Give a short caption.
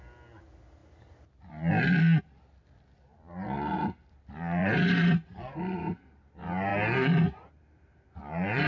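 Red deer stag roaring in the rut.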